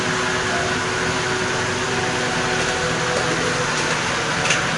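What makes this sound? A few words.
machine noise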